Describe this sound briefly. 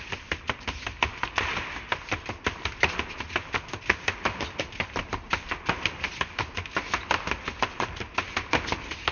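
Several push brooms swept and struck on a stage floor in unison as a percussion routine.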